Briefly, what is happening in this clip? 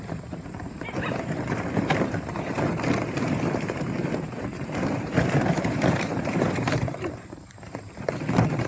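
Hollow plastic ball-pit balls clattering and knocking against each other and the plastic kiddie pool as Irish Setter puppies scramble through them. It is a continuous jumble of small clicks that swells and fades.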